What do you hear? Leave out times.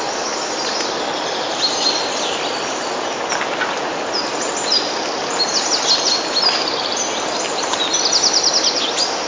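Small songbirds chirping and whistling in woodland.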